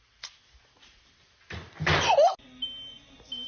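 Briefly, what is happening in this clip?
A few faint taps.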